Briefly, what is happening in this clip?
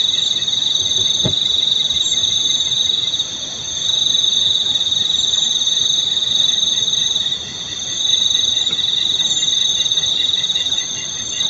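Night insects, crickets or similar, trilling steadily in a continuous high-pitched chorus, swelling and dipping slightly in level.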